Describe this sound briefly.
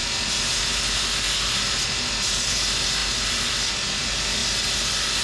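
Cobbler's shoe finishing machine running with a steady hiss as a leather sandal heel is held against its spinning wheel to finish it off.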